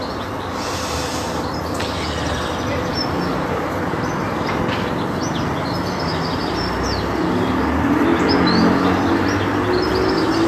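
Steady outdoor background noise with small birds chirping now and then.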